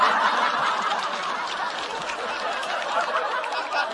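Studio audience laughing after a punchline, loudest at the start and slowly dying away.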